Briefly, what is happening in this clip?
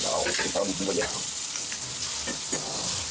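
Pieces of meat frying in hot oil with onions in a non-stick pan, sizzling steadily, while a metal spatula stirs them with irregular scrapes and taps against the pan.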